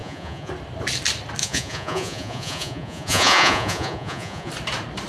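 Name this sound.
hand tool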